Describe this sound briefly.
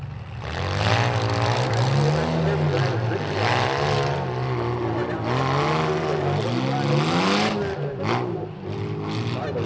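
Engines of several demolition derby cars revving up and down again and again.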